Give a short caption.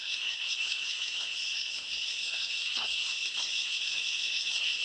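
Chorus of insects, which the speaker takes for a locust kind, keeping up a steady high-pitched shrill buzz with a fast pulsing texture that slowly grows louder.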